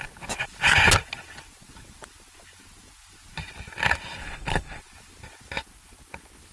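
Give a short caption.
Wind noise and rubbing on an action camera's microphone as a tandem paraglider lands in grass.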